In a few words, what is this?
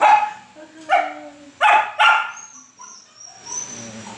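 dog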